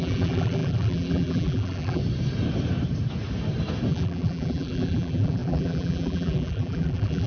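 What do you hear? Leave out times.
Freight train tank cars rolling past at a steady speed: a continuous low rumble of steel wheels on rail, heard from inside a car.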